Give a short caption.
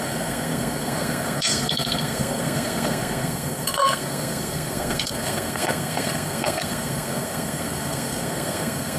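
Scattered clinks, taps and knocks of tools and containers being handled and set down on a steel work table, one with a short metallic ring.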